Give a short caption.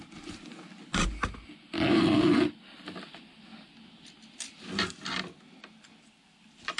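Irregular handling noises: taps, clicks and rustling as slices of pork luncheon meat are laid into a blue mesh drying net.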